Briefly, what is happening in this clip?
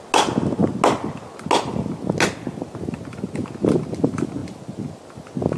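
Sledgehammer driving a wedge into the felling cut of a large tree.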